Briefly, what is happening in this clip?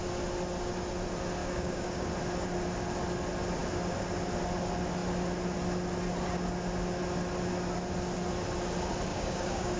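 Loud, steady rush of moving air with a constant low hum under it, like a large fan or engine running.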